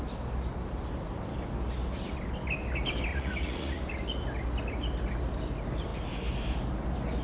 慈能宮, Xincheng Township - In front of the temple
In front of the temple, Birds, The weather is very hot
Zoom H2n MS+XY
Hualien County, Taiwan, 27 August 2014